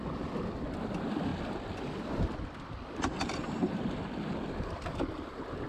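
Water rushing and splashing along a Wanderer sailing dinghy's hull as it sails through choppy sea, mixed with wind. A few sharp clicks come about three seconds in.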